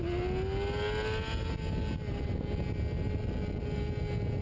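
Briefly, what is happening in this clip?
Sport motorcycle engine ridden hard, heard from the bike itself through heavy wind rush.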